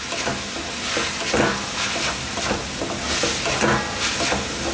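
Wooden spatula scraping and stirring minced mutton in an aluminium kadhai, with a stroke about every half second over the steady sizzle of the oil. Fried ginger-garlic paste is being mixed into the boiled keema.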